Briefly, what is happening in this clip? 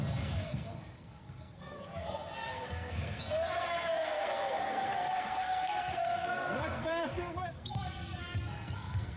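Basketballs bouncing on a wooden sports-hall floor amid players' shouts and chatter, echoing in the large hall.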